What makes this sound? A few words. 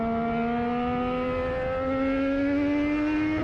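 motorcycle engine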